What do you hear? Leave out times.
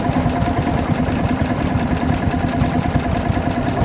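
1940s stationary engines running steadily, with an even, fast beat that does not change.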